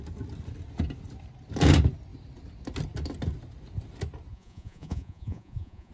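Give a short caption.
Scattered clicks, rattles and metallic knocks from an old 1980s amplifier being taken apart by hand: screws, the sheet-metal case and front frame, and the circuit board handled and set down on a wooden bench.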